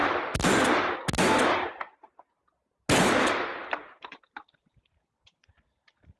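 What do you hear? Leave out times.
Remington 870 pump-action shotgun firing four shots.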